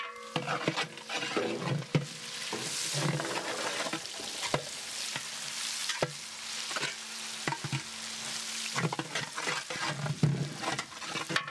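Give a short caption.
Sliced onions sizzling in oil in a large metal pot, stirred with a long metal ladle that scrapes and knocks against the pot again and again.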